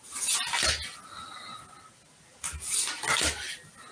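Oracle cards being handled and swapped in the hand: brief papery swishes and taps of card stock sliding against card, about half a second in and again near three seconds.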